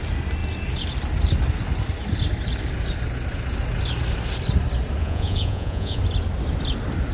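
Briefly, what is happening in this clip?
Outdoor street ambience.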